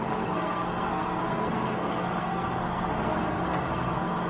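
Compact tractor's engine running steadily at idle, driving the hydraulics of a rear-mounted backhoe whose control levers are being worked. A single light click about three and a half seconds in.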